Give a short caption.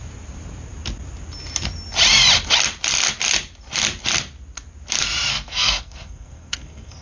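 Cordless drill turning a long through-bolt on a BMW 325i starter motor, run in short bursts of the trigger.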